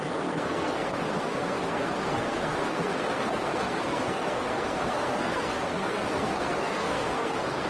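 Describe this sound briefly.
Steady, even rushing noise like running water from a stream or waterfall, with no tune, beat or voice, and no change in level.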